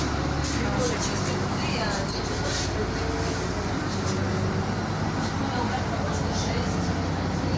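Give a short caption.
City bus interior: the bus's engine drones steadily with road and tyre noise while the bus drives at speed.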